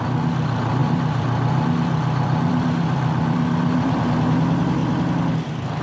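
Large engine of a Walter RDUL truck running steadily, firing on only seven cylinders because the fuel lines to one injector were left off. Its speed rises slightly about four seconds in, with a brief dip near the end.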